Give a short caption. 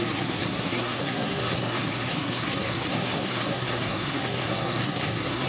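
Metal lathe running steadily at speed, its electric motor and headstock gearing giving an even hum as it spins a spark plug held in the chuck.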